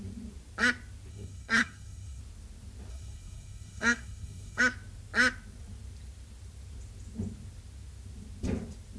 Honey has become extremely broody and we have had to pop some fake eggs into the duck house to encourage her to lay in there rather than in her secret nests all over the garden from which it is much harder to retrieve the actual, edible eggs. So there are fake eggs in the duck house, and then she and Pretzel usually lay 2 in there overnight. Come morning, Honey can be found clucking over the "clutch" very protectively, so I decided to record her inside the duck house. I have left in the bit of handling noise as when I approached to put my recorder gently in the corner, she made an amazing warning noise - very huffy and puffy - which I have never heard before. If I cut out the handling noise, the intrusion on her space and subsequent protective warning sound would be lost, and I think they are brilliant little sonic insights into duck behaviour.